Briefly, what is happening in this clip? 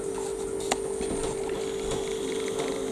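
Steady electrical hum from a 24-volt British Railways lamp inverter driving a lit 26 W low-pressure sodium (SOX) lamp.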